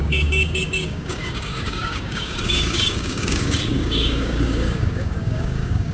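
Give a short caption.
Town street ambience.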